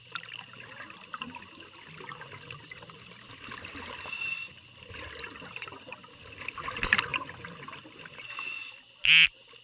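Muffled underwater gurgling and bubbling, heard from below a boat's hull. There is a sharp knock about seven seconds in, and shortly before the end a brief, loud buzzing burst.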